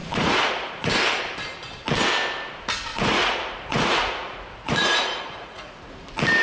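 Pistol shots fired at a steady pace during a USPSA Carry Optics stage: seven loud shots, about one a second, with two fainter pops between them. A ringing note lingers after a few of the shots.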